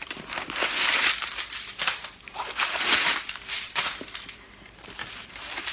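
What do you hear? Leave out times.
Tissue-paper stuffing crinkling and rustling as it is pulled out of a new leather handbag, in several bursts.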